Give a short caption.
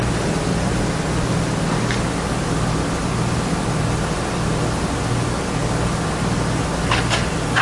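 A steady low hum, with light clicks or taps.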